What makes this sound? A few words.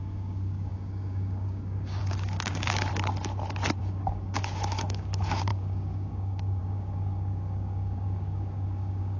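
handling noise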